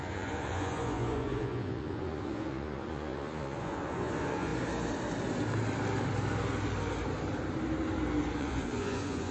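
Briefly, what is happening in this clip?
Pure Stock dirt-track race cars running laps, their engine notes rising and falling as they circle the oval.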